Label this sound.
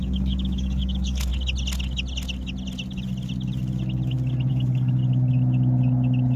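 chick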